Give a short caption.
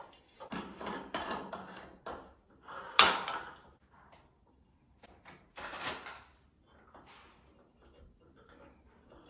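Glass storage jars being filled by hand from plastic packets.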